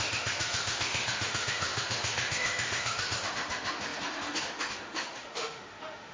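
Wheel Horse 414-8 lawn tractor engine running with an even beat, then shut off about four and a half to five and a half seconds in, slowing to a stop. A few light knocks follow.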